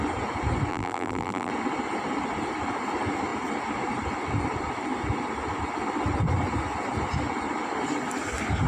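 Steady rumbling background noise with a few soft low bumps, and a sharp click a little before the end.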